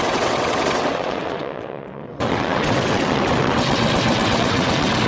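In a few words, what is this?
machine gun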